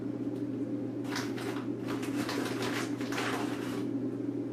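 Measuring spoon scraping and rustling in a container of baking soda: several short scrapes about one and a half, two and a half and three and a half seconds in, over a steady low hum.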